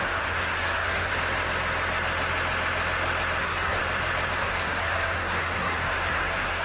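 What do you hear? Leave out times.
Six-cylinder 411 cubic-inch diesel engine of a 2010 Case IH Maxxum 125 tractor idling steadily.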